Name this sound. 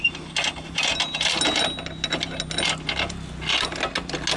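motorcycle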